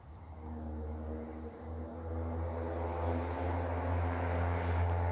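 Low, steady hum of a distant engine, coming in after a moment and slowly growing louder.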